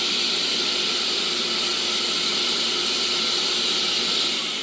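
Ninja blender running at high speed on its automatic puree program, blending cooked apples into applesauce; the program finishes and the motor cuts off near the end.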